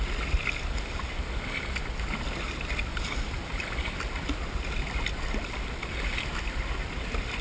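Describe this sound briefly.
Water splashing and rushing along the bow of a paddled kayak as it moves through choppy water, with a low steady rumble underneath.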